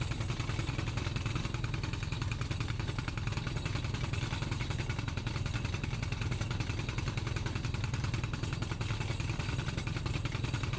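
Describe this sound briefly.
Air-powered rock drill boring into bedrock: rapid, loud hammering mixed with the rush of air blowing dust out of the hole.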